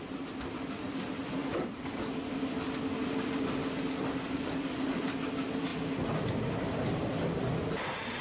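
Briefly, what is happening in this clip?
Rail-mounted log crane and log-sorting conveyor at work in a sawmill log yard: steady mechanical rumble and clatter.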